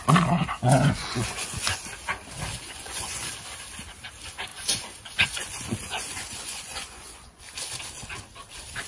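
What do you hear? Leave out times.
Jack Russell terriers panting.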